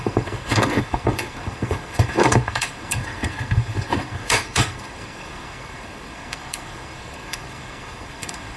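Small plastic clicks and rattles from the lid of a Sunlu FC01 filament connector and the Teflon tube being handled, including the lid closing the tube onto its built-in cutter blade, with one sharper click about four and a half seconds in. After that, only a few faint ticks as the tube is worked off the filament by hand.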